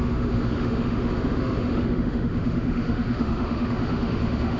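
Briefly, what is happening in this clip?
JCB Fastrac tractor's diesel engine running steadily with a Krone loader wagon hitched.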